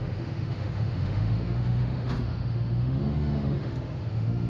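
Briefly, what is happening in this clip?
Flatbed tow truck's engine running steadily, a continuous low hum.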